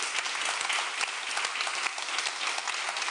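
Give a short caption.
Audience applauding.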